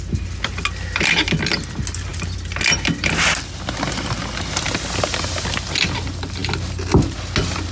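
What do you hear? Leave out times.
Irregular metallic clicks and clinks from a jack being worked under the frame to raise a mobile home back up at one pier.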